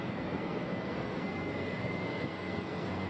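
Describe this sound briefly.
Tow boat's engine running steadily at speed, with the rush of water from the wake.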